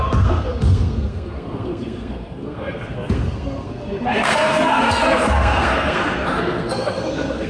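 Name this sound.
basketball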